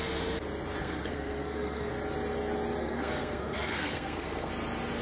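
Steady whirring hum of tyre-retreading workshop machinery, with faint steady whining tones. The hiss drops off abruptly about half a second in.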